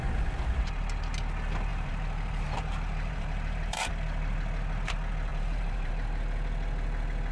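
Toyota HJ47 Troopy's diesel engine idling steadily, heard from inside the cab, with two sharp clicks about a second apart midway.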